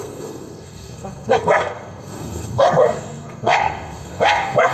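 A dog barking in sharp, separate barks, about six of them, often in quick pairs, starting about one and a half seconds in: alarm barking at a cobra.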